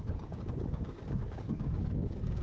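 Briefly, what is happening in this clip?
Wind buffeting the microphone: a loud, steady low rumble.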